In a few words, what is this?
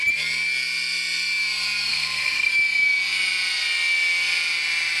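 electric motor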